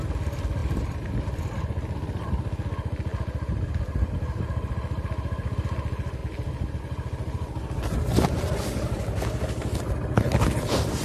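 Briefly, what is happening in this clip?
Motorcycle engine running steadily as the bike is ridden along a dirt track, its note wavering a little with the throttle.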